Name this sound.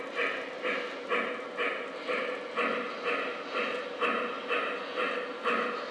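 model train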